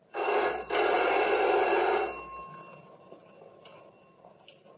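Electric doorbell ringing: a short ring, a brief break, then a longer ring of just over a second that dies away.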